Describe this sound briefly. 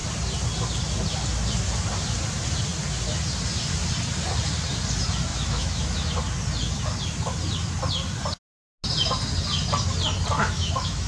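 Poultry calling: many short, high, falling peeps and chirps in quick succession over a steady low rumble.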